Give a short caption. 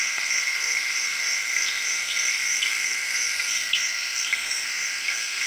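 Night-time insect chorus in tropical forest: a steady shrill drone with a fast, evenly pulsing high trill above it, and scattered short sharp chirps.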